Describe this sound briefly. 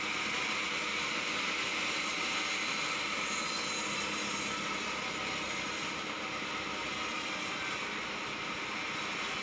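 Sawmill band saw running steadily while cutting a block of very hard acacia wood.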